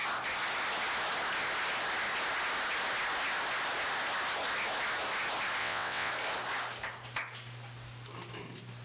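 Audience applauding: a few scattered claps that swell within a second into steady applause, lasting about seven seconds before dying away.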